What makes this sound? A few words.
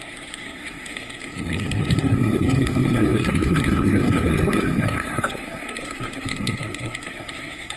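scuba bubbles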